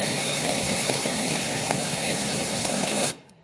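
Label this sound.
power wrench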